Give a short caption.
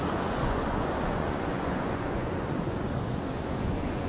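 Ocean surf washing onto a sandy beach, a steady rush of breaking waves mixed with wind buffeting the microphone.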